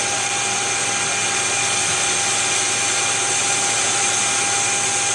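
TIG welding arc struck with a few sharp crackles just after the start, then burning with a steady high hiss as a seam on a sheet-metal box is welded with hand-fed filler rod.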